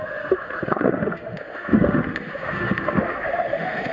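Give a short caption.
Water splashing and gurgling around a waterproof action camera as a swimmer swims freestyle, the camera dipping in and out of the sea.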